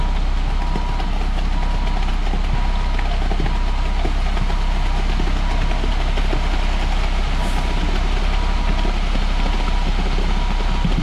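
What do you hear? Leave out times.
Concrete mixer truck running steadily during a pour, its engine giving a constant low rumble.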